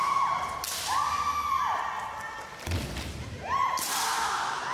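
Kendo players shouting kiai, several long high-pitched cries that swell and fall, with sharp cracks of bamboo shinai on armour at the start, about a second in and near four seconds. A low thud comes just before three seconds.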